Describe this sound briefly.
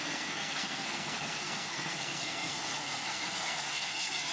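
4-8-2 steam locomotive No. 2685 hauling a passenger train, running with a steady loud hiss of steam over a low rumble.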